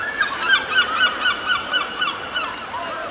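A bird calling a rapid series of short, honking notes, about four a second, fading out about two and a half seconds in, over a steady background hiss.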